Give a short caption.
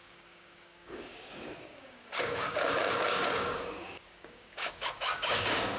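A cordless drill driving screws into timber to fix a metal fascia bracket, in two bursts.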